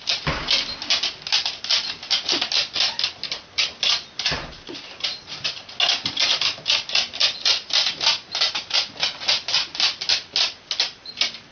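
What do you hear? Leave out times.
Dog's claws clicking on a hardwood floor as it walks about.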